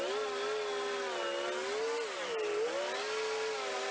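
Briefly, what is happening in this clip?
Airboat's engine and air propeller running at speed.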